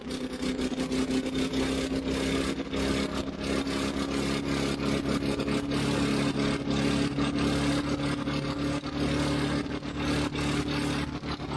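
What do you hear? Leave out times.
Briggs & Stratton Quantum single-cylinder four-stroke lawn mower engine running steadily at high speed with its cooling fan shroud removed, being run hot on purpose.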